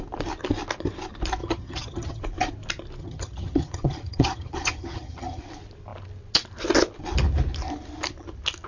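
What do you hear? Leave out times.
Close-miked eating: a person chewing and biting crunchy fried food, with many small irregular crunches and mouth clicks.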